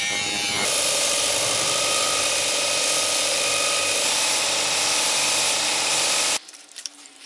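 An angle grinder cutting steel plate for about the first second, then a belt grinder running with steel pressed against its abrasive belt, a steady, even grind. Near the end the grinding stops abruptly, leaving a quiet room with a few faint clicks.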